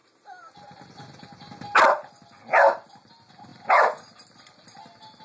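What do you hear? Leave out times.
An Australian Shepherd, a deaf dog, barking at a motorized pig-shaped Bumble Ball toy.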